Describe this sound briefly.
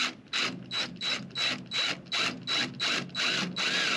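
Cordless drill driving screws into wood.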